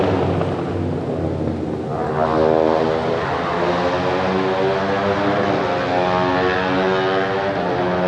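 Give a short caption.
Sport motorcycles on a race circuit accelerating hard and passing by at speed, one after another. Their engine pitch climbs and falls repeatedly as they run through the gears and go past.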